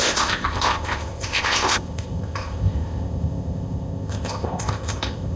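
Crinkling and clicking of MRE drink pouches being handled, thick for about the first two seconds, then only a few scattered ticks.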